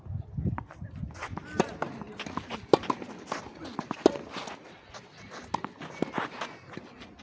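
Tennis balls struck by racquets in a doubles point on a clay court: a serve, then a short rally of sharp hits about a second or so apart, the loudest in the first half. Shoes scuff and slide on the clay between the hits.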